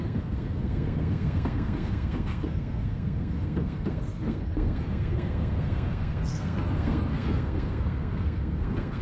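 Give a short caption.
Freight train tank cars and covered hopper cars rolling past: a loud, steady rumble of steel wheels on rail, with clicking as the wheels cross rail joints and a few brief high squeaks.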